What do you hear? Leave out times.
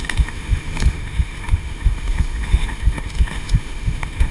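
Mountain bike riding over a bumpy dirt and gravel trail, heard from a chest-mounted action camera: a constant low rumble of tyres and wind with frequent knocks and rattles as the bike jolts over the ground.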